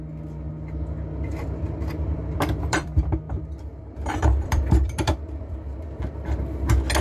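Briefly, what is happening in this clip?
Metal tools and engine parts of a moped engine being handled on a wooden workbench: irregular metallic clinks, taps and knocks.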